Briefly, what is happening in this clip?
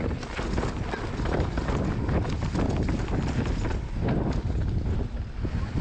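Wind buffeting the microphone over the tyre noise and rattle of a mountain bike riding a rough dirt trail, with frequent small knocks as it goes over bumps.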